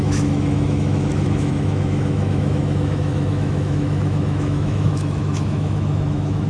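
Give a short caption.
2006 Ford Ranger engine idling steadily, heard from outside the truck.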